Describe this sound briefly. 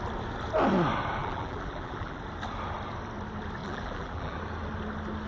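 River water rushing and gurgling steadily around a wading angler's legs.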